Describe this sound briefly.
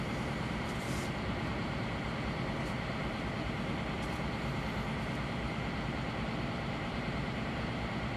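Motor yacht's engines running steadily under way.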